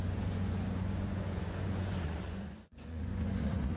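9ff-tuned Porsche 911 twin-turbo flat-six running at low revs with a steady low note as the car rolls slowly. Nearly three seconds in, the sound cuts out for an instant and comes back.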